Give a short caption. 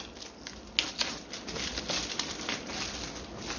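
A few sharp clicks of small packaging being handled.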